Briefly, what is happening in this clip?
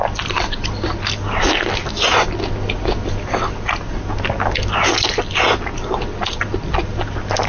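Close-miked eating sounds: biting into and chewing glazed rolls of meat, a dense run of sharp clicks and smacks from the mouth.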